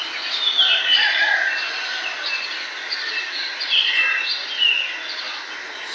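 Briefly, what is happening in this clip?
Birds chirping.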